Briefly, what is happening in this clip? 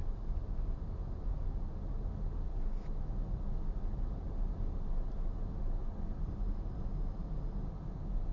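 Steady low rumble of a car driving, road noise heavy in the bass.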